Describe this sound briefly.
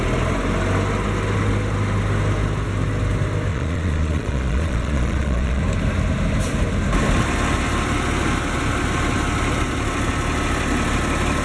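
Six-cylinder Liebherr diesel engine of a Schlüter Super Trac 2200 TVL-LS tractor idling steadily. Its low note shifts slightly a couple of times.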